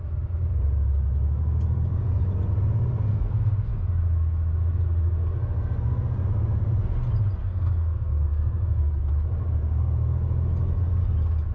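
Semi truck's diesel engine running steadily as the tractor-trailer drives along, a constant low drone heard from inside the cab.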